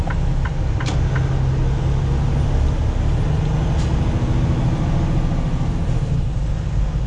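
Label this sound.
truck engine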